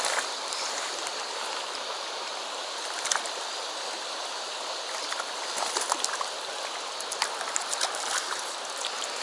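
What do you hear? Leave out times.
Shallow mountain river rushing steadily over stones, heard from within the current.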